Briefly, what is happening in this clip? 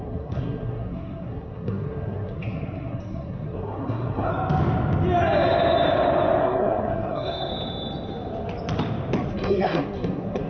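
Volleyball bouncing and being struck, echoing in an indoor sports hall, with players and spectators shouting.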